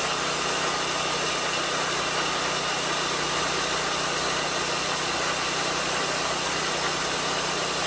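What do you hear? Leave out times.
Lucas swingblade sawmill running steadily, its engine driving the circular blade while the carriage is pushed slowly along a cut through the log. The running is even throughout, with a thin steady whine above the engine.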